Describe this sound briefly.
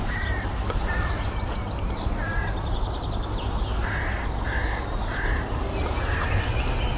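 Crows cawing.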